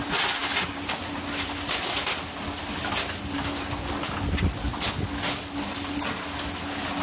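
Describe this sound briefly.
Pole-and-line fishing boat at work: the steady hiss of water spray over the sea and a constant hum from the boat's machinery, with frequent sharp slaps and knocks as fish are swung aboard and hit the deck.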